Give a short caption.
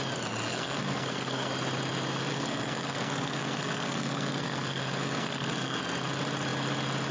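Supercharged engine of a super-modified two-wheel-drive pulling truck at full throttle under the sled's load.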